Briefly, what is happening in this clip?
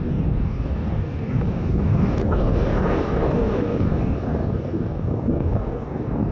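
Wind buffeting the microphone with a heavy, uneven rumble, over small waves washing onto a pebble beach.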